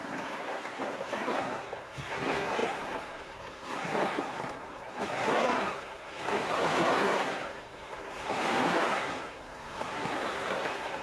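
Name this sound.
waves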